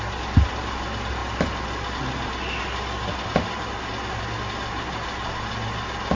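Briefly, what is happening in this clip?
A steady low hum with five short, soft clicks spread through it.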